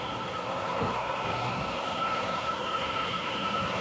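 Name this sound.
model train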